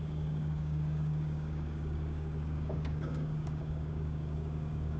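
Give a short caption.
A boat's engine running steadily underway, a low even drone heard from inside the cabin.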